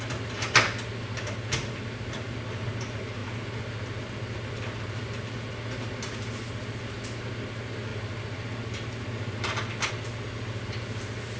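A few sparse metallic clicks from a hand-turned Torx socket unscrewing the trunk latch bolt. A steady low hum runs underneath.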